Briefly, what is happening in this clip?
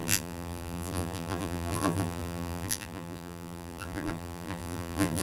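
Light metallic clicks and taps, irregular and scattered, from pliers and antenna hardware being handled while a wire is soldered onto an SO-239 connector with a soldering gun. A faint low hum comes and goes a few times.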